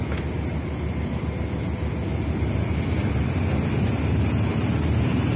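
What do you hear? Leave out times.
Locomotive-hauled express passenger train pulling out of a station, heard from an open carriage door: a low rumble that grows steadily louder as the train gathers speed.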